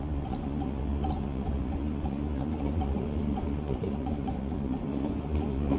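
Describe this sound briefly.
Steady running noise of a train heard from inside a passenger car: a low rumble of wheels on rail with a faint steady hum.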